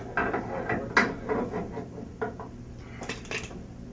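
Metal door hardware and hand tools being handled: a string of short clicks and scrapes, then a quick cluster of bright clicks about three seconds in.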